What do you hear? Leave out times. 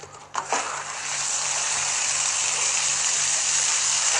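Shower head spraying water onto a person and splashing on hard ground.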